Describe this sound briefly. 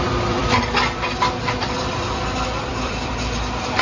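Tractor engine and tractor-mounted forage harvester running loud and steady while chopping standing corn for silage.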